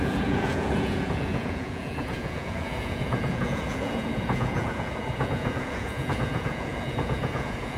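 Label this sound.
freight train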